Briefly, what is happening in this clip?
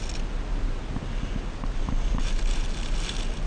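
Dry leaf litter rustling and crackling in short spells.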